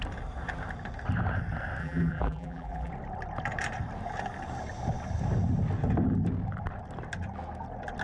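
Scuba divers' exhaled bubbles from their regulators gurgling and rumbling, heard through an underwater camera, with surges every few seconds over a steady background hiss.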